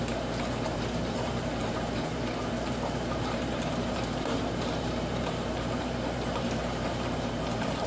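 Thick cream mixture simmering gently in a stainless steel bowl on a warmer, a steady low hum with faint bubbling. A single sharp click about halfway through.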